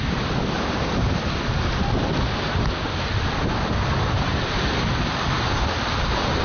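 Whitewater rapids rushing and splashing around an inflatable kayak, with wind buffeting the camera microphone.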